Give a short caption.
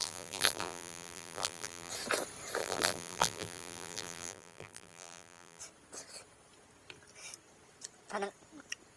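Close-up eating sounds: fish curry and rice eaten by hand, with wet chewing, mouth clicks and lip smacks.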